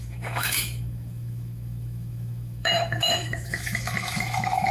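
Glassware handled: a sharp click at the start, then two ringing clinks of a glass tumbler about three seconds in, with a faint steady ringing after them.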